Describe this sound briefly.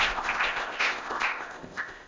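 Audience applauding, many hands clapping at once.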